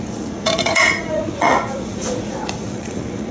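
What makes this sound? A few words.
tin can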